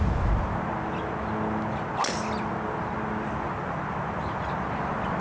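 A driver striking a golf ball off the tee: one sharp crack about two seconds in, over faint background.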